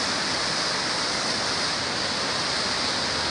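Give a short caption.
Piracicaba River running high and muddy through whitewater rapids: a steady, continuous rush of water.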